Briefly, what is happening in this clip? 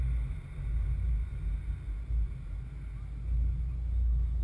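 Wind buffeting the camera's microphone: a loud, gusting low rumble that rises and falls throughout.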